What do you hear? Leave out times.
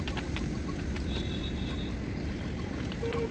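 Irregular crunching footsteps on railway track ballast, over a steady low rumble of wind on the microphone.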